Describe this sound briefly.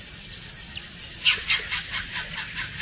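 Riverside forest ambience.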